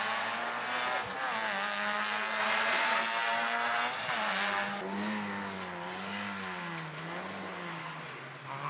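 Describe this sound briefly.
Rally car engines at full throttle, the revs climbing and dropping again and again through gear changes and braking for corners.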